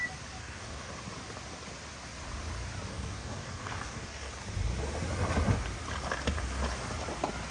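Ford F-150 pickup creeping over a rocky, washed-out trail: a low engine rumble with tyres crunching and crackling on loose rocks and gravel. It grows louder about four and a half seconds in as the truck comes close.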